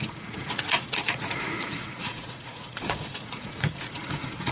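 Light clicks and scrapes from a portable transistor radio's top panel being fitted down onto its case, its fibre strips sliding into their slots. The sharpest clicks come about a second in.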